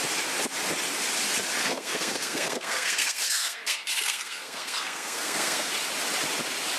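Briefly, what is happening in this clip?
Hurricane-force wind and driving rain blowing hard in gusts, with wind buffeting the microphone.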